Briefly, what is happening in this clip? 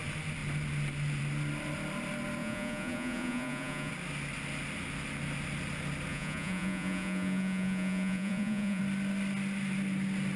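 Car engine heard close from an onboard camera while the car is driven on a track, its note climbing and dropping again and again as it accelerates and lifts off.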